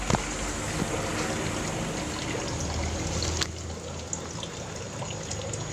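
Steady trickle of running water, with a few light clicks; a sharp click about three and a half seconds in, after which the trickle is a little quieter.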